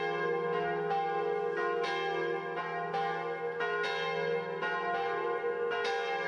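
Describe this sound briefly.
Church bells swinging and ringing in a Sunday service.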